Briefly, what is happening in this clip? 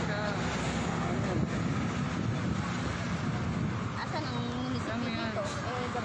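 A motor vehicle engine running close by, over street traffic noise, with indistinct voices talking.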